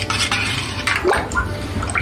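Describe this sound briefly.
Metal spoon stirring coconut milk with kokum (solkadhi) in a stainless steel pot, clinking and scraping against the pot's sides at an uneven pace.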